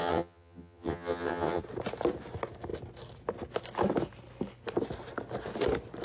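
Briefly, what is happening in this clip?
Clear plastic toy-truck packaging being worked open by hand: irregular crinkling, cracking and clicking of the stiff plastic case, with a couple of brief pauses.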